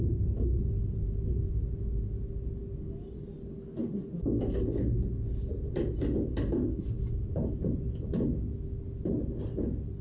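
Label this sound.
car door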